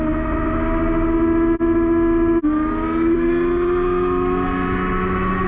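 Yamaha R6 inline-four engine running hard at high revs, its pitch climbing slowly. The sound cuts out briefly twice, about two and two and a half seconds in. After the second cut the pitch steps down and climbs again, as in an upshift.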